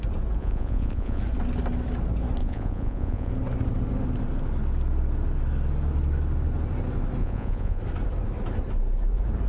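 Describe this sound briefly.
Heavy truck's diesel engine and cab noise heard from inside the cab as the truck pulls away from a roundabout and gathers speed: a loud, deep, steady rumble with a few light clicks.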